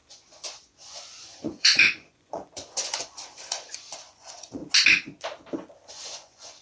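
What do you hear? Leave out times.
A dog moving about on a rug and laminate floor, its paws and claws making scattered ticks and scuffs.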